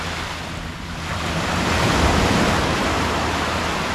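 Ocean surf washing onto a sandy beach: a wave swells about a second in, is loudest around two seconds, then slowly eases as it runs out.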